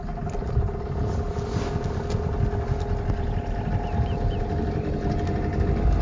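Boat engine running steadily, an even hum that holds its pitch over a low rumble.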